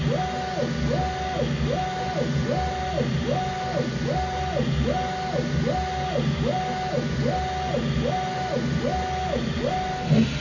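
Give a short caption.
Bambu Lab P1S 3D printer printing.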